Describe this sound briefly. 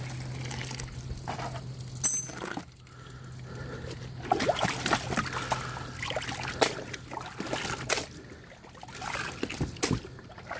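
Muddy water sloshing and trickling in a plastic tub.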